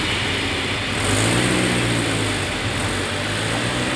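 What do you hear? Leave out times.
An Alstom LINT 81 diesel multiple unit finishes passing over a level crossing.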